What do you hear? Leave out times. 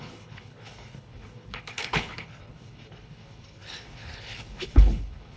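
A person moving about on the floor with a blanket: rustling and handling noise with three knocks.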